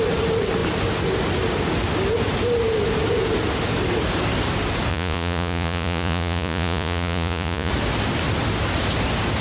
Soundscapes > Nature
Two forest birds intercommunicate from a distance close to a motorway on a hot humid summer afternoon just outside Dalstorp Sweden. Original field-recording.